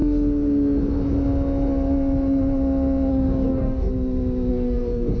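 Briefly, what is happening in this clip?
2022 Kawasaki ZX-25R's 250 cc inline-four running through a DX Generation GPR aftermarket exhaust with the dB killer removed, pulling in gear.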